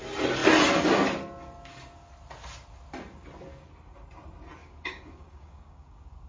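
Sheet metal scraping against the metal bandsaw table in one loud rasp about a second long, then three or four light clicks and scrapes as a hand tool works the sheet's edge.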